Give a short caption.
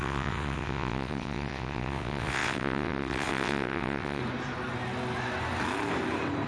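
El Toro Loco monster truck's supercharged V8 running loud and hard during two-wheel skills, its engine note shifting a few times.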